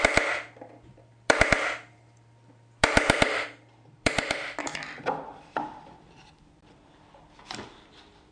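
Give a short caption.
Hand chisel cutting into an oak crossbow stock.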